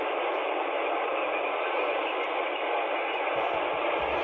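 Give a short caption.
Steady static hiss from a two-way radio's speaker, with the channel open and no station transmitting.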